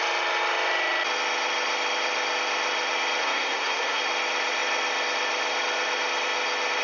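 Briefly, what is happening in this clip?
Hydraulic press's motor and pump running with a steady, even hum as the ram slowly presses down on a plastic Tic Tac box.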